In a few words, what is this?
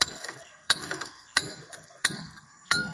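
pipe cutter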